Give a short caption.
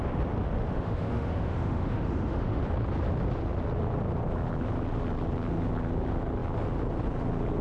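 Helicopter engine and rotor running steadily in flight, a continuous drone with no change in pace.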